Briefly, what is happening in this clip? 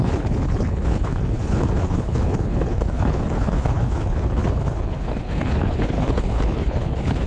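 Loud, steady wind rush buffeting the microphone while riding a BMW C-Evolution electric scooter at highway speed, with road and traffic noise underneath and no engine or exhaust sound.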